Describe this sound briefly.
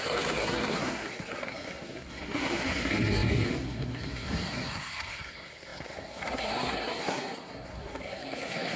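Skis hissing and scraping over snow through a series of turns.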